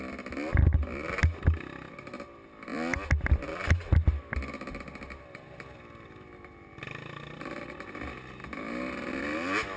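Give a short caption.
Gas Gas EC 250 enduro motorcycle heard from a camera mounted on the bike.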